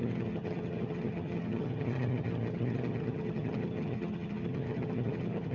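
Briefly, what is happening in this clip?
Six brushless motors and 10-inch propellers of a hexacopter, heard from a camera on the frame, giving a loud steady multi-toned drone whose pitch wavers up and down as the throttle changes.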